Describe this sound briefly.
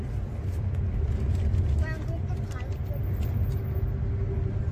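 Steady low road and engine rumble of a moving car, heard from inside the cabin, with soft voices now and then.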